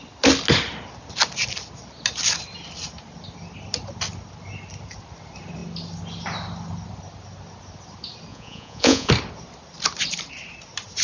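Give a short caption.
Two shots from a traditional longbow.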